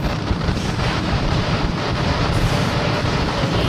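Steady rushing noise from the launch pad microphone, with wind on the microphone, while the fuelled rocket waits on the pad.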